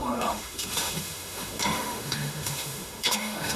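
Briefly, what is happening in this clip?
Onion-and-tomato sauce base frying with a sizzle in an aluminium pot on a gas burner while a spoon stirs it, with a few sharp clicks as the spoon knocks against the pot.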